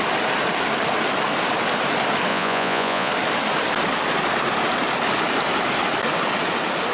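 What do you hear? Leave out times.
Small forest stream running over stones and a low cascade: a steady rushing babble of water.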